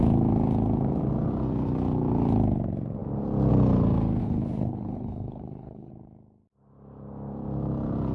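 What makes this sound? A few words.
motorcycle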